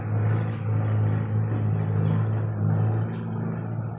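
A woman drinking a glass of thick curd (dahi) in gulps, with swallowing and mouth sounds, over a steady low hum.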